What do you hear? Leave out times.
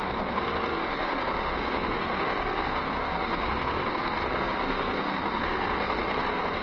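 Steady, unchanging engine and cab noise inside a truck, picked up by a dashcam microphone.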